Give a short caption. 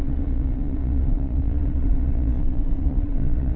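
Bobcat E42 mini excavator's diesel engine running steadily under load, a constant drone over a heavy low rumble.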